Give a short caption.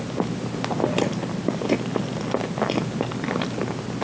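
Close-miked chewing and biting of chocolate roll cake with cream filling: scattered short clicks and smacks of the mouth.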